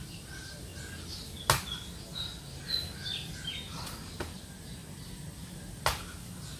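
A person doing burpees: a sharp thump about every two seconds, four in all, as each rep lands on the ground. Birds chirp in the background.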